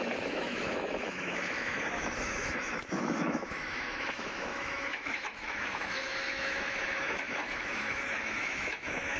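Kobelco crawler excavator running as it digs and swings its bucket through earth: a loud, steady rushing noise with a brief dip a little after three seconds in.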